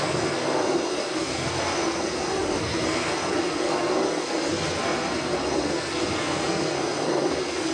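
No. 2 steam beam engine at Abbey Pumping Station running in steam: a loud, steady wash of machinery and steam noise. It starts suddenly just after the title card.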